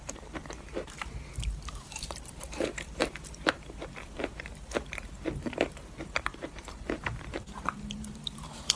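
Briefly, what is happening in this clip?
A person biting and chewing mouthfuls of crumbly grey clay, with many small crunches at an irregular pace.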